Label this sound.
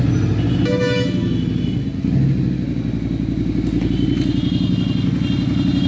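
motorcycle exhaust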